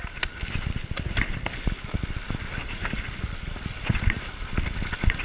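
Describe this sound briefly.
Mountain bike riding fast downhill over loose gravel and dirt: tyres crunching and rumbling, with frequent rattling clicks and knocks from the bike over the stones.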